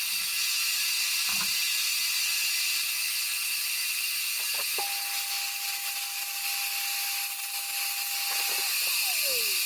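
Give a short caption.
Deckel FP1 milling machine running, its vertical-head end mill cutting a 12 mm wide, 2 mm deep slot in the steel mounting plate with a steady hiss.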